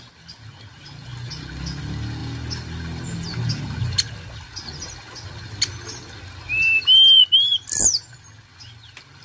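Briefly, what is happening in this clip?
Hill blue flycatcher (tledekan gunung) singing.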